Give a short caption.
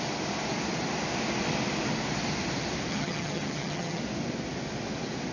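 Ocean surf breaking and washing up the beach, a steady, even rush of noise.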